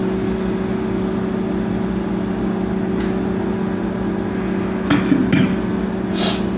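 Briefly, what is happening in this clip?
Steady low electrical hum.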